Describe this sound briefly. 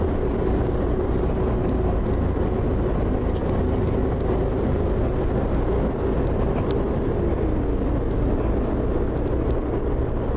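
Motorcycle ridden at low city speed: a steady engine hum under heavy wind rush on the microphone.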